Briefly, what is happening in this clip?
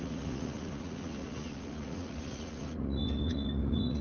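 Sound-designed vehicle engine.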